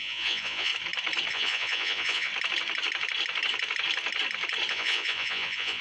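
Sewing machine running and stitching a seam through garment fabric: a fast, even clatter of needle strokes that starts just after the beginning and stops about five and a half seconds in.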